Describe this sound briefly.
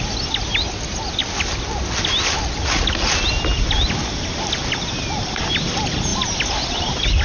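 Outdoor bush ambience with many short bird chirps, and a few sharp clicks and knocks.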